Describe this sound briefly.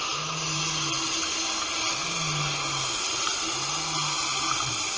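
Underwater noise picked up by a submerged camera.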